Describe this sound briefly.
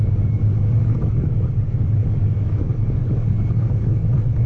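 ATV engine running steadily while riding, a low even drone that holds at much the same pitch.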